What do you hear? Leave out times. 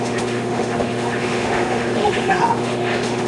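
Aquarium water trickling and dripping over a steady hum.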